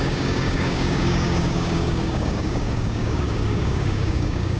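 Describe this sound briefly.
Motorcycle riding and slowing down, engine and wind noise on the rider's camera.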